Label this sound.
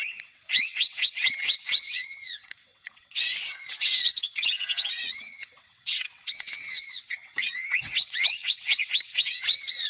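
leafbird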